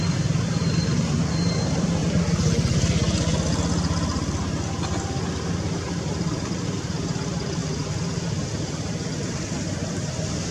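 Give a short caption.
Road traffic: several vehicles pass, each one swelling up and fading away, over a constant background of traffic noise.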